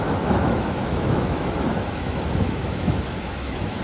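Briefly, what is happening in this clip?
Two long rolls of thunder over steady rain.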